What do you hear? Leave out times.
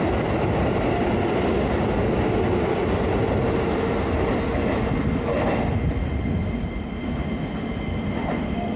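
Keisei electric train pulling out of the station and accelerating past.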